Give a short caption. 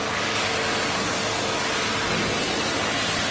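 Prima Power Optimo five-axis laser cutting machine cutting a pressed sheet-steel part: a steady, loud hiss with a faint steady hum underneath.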